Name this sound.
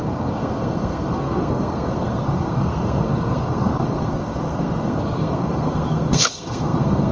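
air rifle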